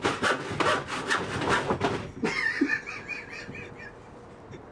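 Handsaw cutting across a wooden plank in quick back-and-forth strokes, about four rasps a second. The sawing stops about two and a half seconds in.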